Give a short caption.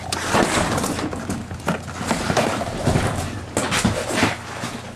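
Irregular footsteps, knocks and clatter, with rustling between them, as people come up steps and in through a door.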